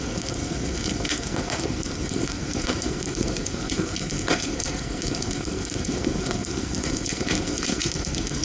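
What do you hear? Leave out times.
Wood fire burning in a fireplace: irregular sharp crackles and pops over a low steady rush of flame.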